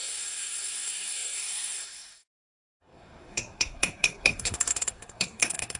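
An angle grinder with a thin cut-off disc runs with a steady hiss for about three seconds, cutting a small steel plate held in a vise. After a short gap, a hammer strikes the steel bracket in the vise to bend it over: sharp, ringing metal-on-metal blows that come faster and lighter near the end.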